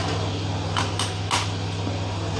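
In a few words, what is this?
screwdriver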